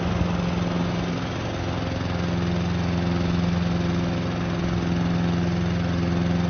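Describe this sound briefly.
Toro ProStripe 560 walk-behind rotary mower's engine running steadily under load while mowing.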